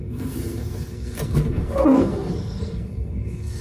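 A small key turning in the lock of a metal fire alarm control panel cabinet, with a few light clicks as the latch and door are worked, over a steady low hum. About two seconds in there is one short, loud, voice-like sound that falls in pitch.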